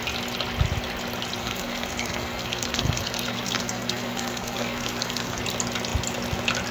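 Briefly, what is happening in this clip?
Aquarium water trickling and dripping steadily, as from a filter outflow, with many small ticks of drops and a low steady hum underneath.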